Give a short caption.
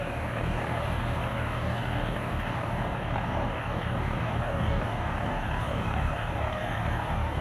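Steady drone of a wheat thresher driven by a Fiat 480 tractor's three-cylinder diesel engine, running at a constant speed under load.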